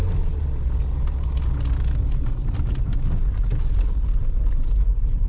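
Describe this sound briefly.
A car driving, a steady low rumble of engine and road noise.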